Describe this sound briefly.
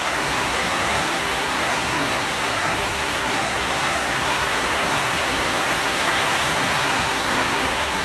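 Steady rain falling, an even, unbroken hiss with no thunder or single drops standing out.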